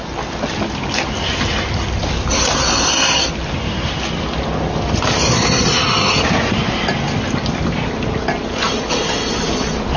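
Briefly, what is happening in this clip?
Thick slurry sloshing and squelching around a person in a waterproof suit who is moving and sinking in it, with the suit's fabric rubbing.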